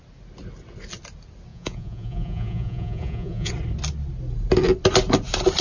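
Light clicks and scrapes of a metal camera lens being handled, then a quick run of sharp clicks near the end as it is fitted and twisted onto a Nikon camera's bayonet mount.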